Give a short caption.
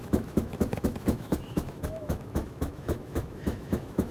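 Wooden pestle pounding pan-dried spiced beef on a round wooden chopping board.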